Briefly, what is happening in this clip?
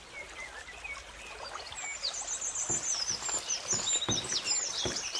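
Gloved hand squishing and turning sliced potato, spinach and onion in a thick, wet gram-flour batter in a plastic bowl.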